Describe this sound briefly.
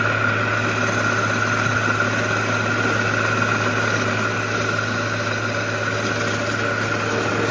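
Metal lathe running with its chuck spinning a small steel tube: a steady motor hum under a steady high-pitched whine.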